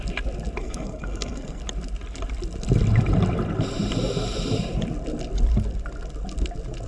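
Underwater sound of a scuba diver breathing through a regulator: a loud bubbling exhalation about two and a half seconds in, then a hissing inhalation about a second later. Under it runs a low rumble with many scattered crackling clicks.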